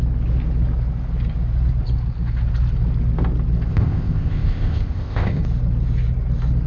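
A fishing boat's engine running steadily, a low even drone, with two short faint knocks about three and five seconds in.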